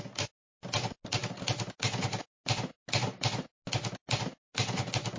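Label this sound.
typewriter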